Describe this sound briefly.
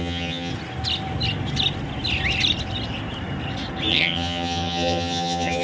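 Caged budgerigars chirping, short high calls scattered through, over a steady rumble of street traffic.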